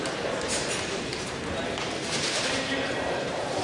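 Indistinct chatter of people in a gym, carrying in the hall, with a few sharp clicks scattered through it.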